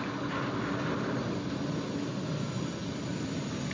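Bombardier Flexity 2 tram pulling slowly into a stop, a steady low rumble.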